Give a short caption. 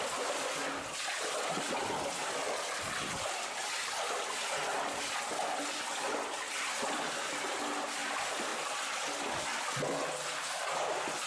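Boots wading through shallow water in a narrow concrete tunnel: continuous sloshing and splashing.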